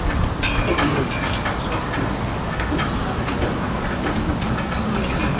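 Outdoor ambience: a steady high-pitched insect drone over a low rumble, with a few faint clicks.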